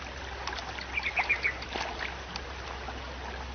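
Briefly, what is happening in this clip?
River water sloshing and trickling around a man wading chest-deep.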